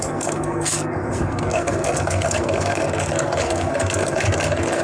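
Ice cubes rattling and clinking against a steel spoon and a plastic jug as lemon water is stirred, a quick, irregular run of small clicks. A steady low hum lies underneath.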